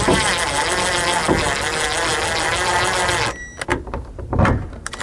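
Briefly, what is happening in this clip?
Cordless drill-driver buzzing in two runs as it drives in the screws of a car's dome light cover plate.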